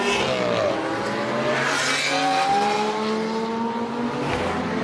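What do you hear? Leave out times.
Several high-performance sports car engines accelerating together on a race track, each revving up and shifting gear again and again, so that many rising notes overlap and break off.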